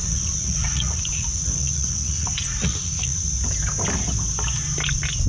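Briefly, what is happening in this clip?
Insects droning steadily at a high pitch, over a low rumble.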